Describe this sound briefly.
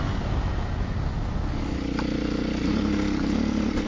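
Motorcycle engines running under way, heard from on board with wind rush, in a run of clips from different adventure and enduro bikes.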